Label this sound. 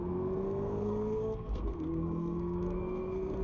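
car engine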